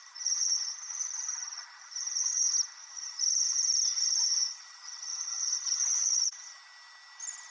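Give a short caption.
Waxwings calling, Bohemian waxwings among them.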